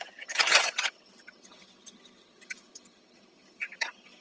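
Paper rustling and crinkling in two short bursts in the first second as a sandwich wrapper or napkin is handled, then scattered faint clicks and light taps.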